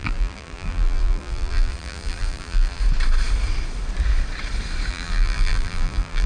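Wind rumbling and buffeting on the microphone during a ski descent, with skis hissing through snow. There is one sharp click about a quarter second in.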